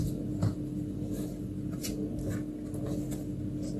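A deck of tarot cards being handled and drawn from. There are two soft knocks near the start, then faint scattered card clicks and rustles over a steady low hum.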